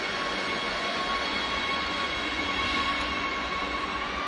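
Madrid Metro train running alongside the platform: rumbling wheel and rail noise under a steady electric traction-motor whine. Near the end the whine starts to rise in pitch as the train accelerates away.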